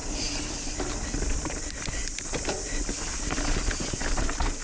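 Hardtail mountain bike (Nukeproof Scout 275) descending a dirt trail: tyres rolling over the ground, with many quick clicks and knocks as the rigid-framed bike rattles over roots and bumps, over a steady low rumble.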